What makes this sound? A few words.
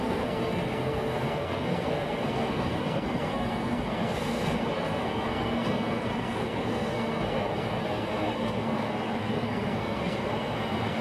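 freight train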